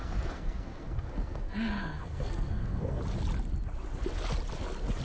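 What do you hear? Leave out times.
Shallow water splashing and sloshing as a hooked brown trout thrashes at the angler's feet and is reached for by hand, with wind buffeting the microphone.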